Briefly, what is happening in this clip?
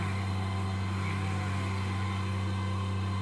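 Bobcat MT85 mini track loader's diesel engine running steadily, an even drone that holds level with no revving.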